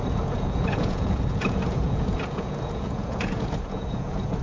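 Steady low rumble of a car driving on a rough dirt road, heard from inside the cabin, with a few sharp knocks and rattles from bumps.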